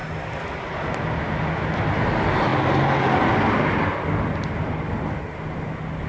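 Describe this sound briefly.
A car driving past.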